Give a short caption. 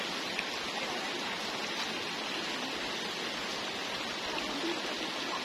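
Steady rushing of running water, an even hiss that holds the same level throughout.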